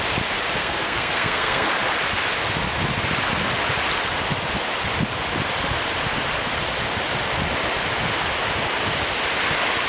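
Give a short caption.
Steady rush of small lake waves washing over a shallow beach, with wind buffeting the microphone as a fluctuating low rumble.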